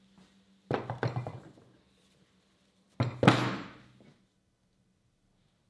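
Two clusters of heavy metal thunks from steel lathe chuck parts being handled, about a second and three seconds in. Each is a few quick knocks that ring out briefly, and the second is louder.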